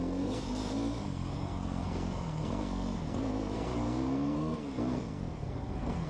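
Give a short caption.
Yamaha dirt bike engine heard on board while being ridden hard, its pitch rising and falling constantly with throttle and gear changes.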